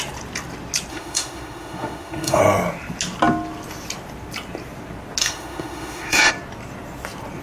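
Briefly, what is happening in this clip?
Tableware sounds while eating: chopsticks and utensils tapping and clinking against bowls and a pot in scattered clicks.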